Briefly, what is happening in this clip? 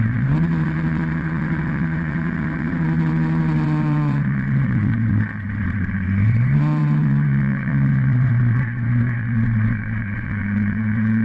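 Austin Seven side-valve four-cylinder engine of a single-seater racing special running hard on track.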